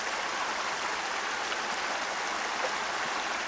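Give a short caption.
Shallow creek water running steadily over a small rocky cascade.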